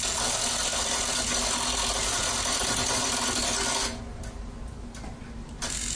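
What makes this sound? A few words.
acoustic guitar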